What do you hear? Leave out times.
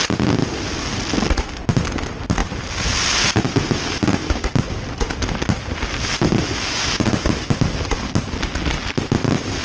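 Fireworks display: a dense, continuous barrage of aerial shell bursts.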